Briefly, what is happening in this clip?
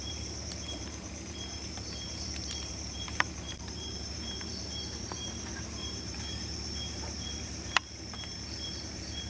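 Night insect chorus: crickets trilling steadily high up.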